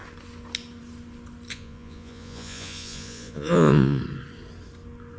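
A man's voice making one long wordless hum that falls in pitch about three and a half seconds in, a puzzled reaction while tasting food. Beneath it runs a steady low electrical hum, with a couple of light clicks early on.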